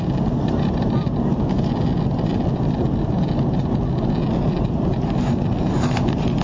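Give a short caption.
Steady low drone of an Airbus A330-300 with GE CF6 engines at high-altitude cruise, heard inside the passenger cabin as a blend of engine hum and airflow over the fuselage.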